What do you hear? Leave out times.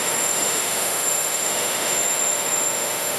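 A leaking gas bottle hissing loudly as it vents, tumbling in the churning flood water below a dam spillway, over the rush of the water.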